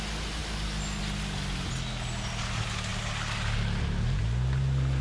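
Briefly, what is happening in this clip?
Birds chirp over a steady rush of water at a ford.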